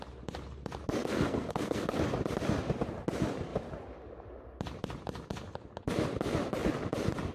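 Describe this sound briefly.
Riakeo Colossus compound firework cake with 25/30 mm shots, firing in rapid volleys.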